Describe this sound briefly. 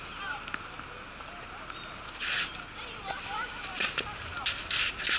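Tennis serve on a clay court: a few soft ball bounces.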